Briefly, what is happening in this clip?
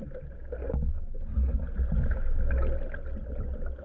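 Muffled water sloshing and gurgling around an underwater camera just below the surface, over a constant low rumble, with irregular short knocks.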